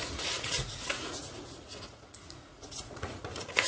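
Sheet of origami paper being handled and folded on a cutting mat: soft rustling and sliding, with a few light crisp clicks and a sharper one near the end.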